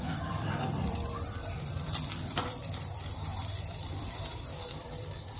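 Butter sizzling steadily as it melts and bubbles around a bread omelette frying on a hot cast-iron dosa tawa, with one light click about two and a half seconds in.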